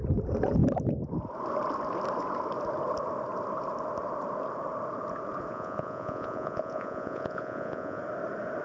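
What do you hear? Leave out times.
River current heard through a submerged camera: a muffled low rumble with many small knocks.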